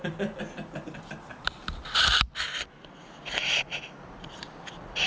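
Rubbing and scraping of the camera being handled, with scattered clicks and a few short hissy bursts. Faint voices can be heard early on.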